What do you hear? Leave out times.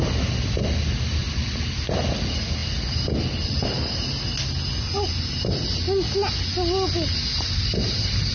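Steady high-pitched chorus of night insects, with scattered footsteps and small knocks.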